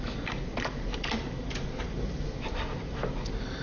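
Computer keyboard keystrokes: a handful of irregular, separate key clicks over a steady background hiss.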